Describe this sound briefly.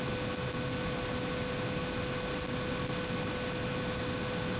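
MAPP gas torch with a Bernzomatic TS-8000 tip burning on a low flame, heating a clay crucible slowly: a faint, steady hiss with a steady hum over it.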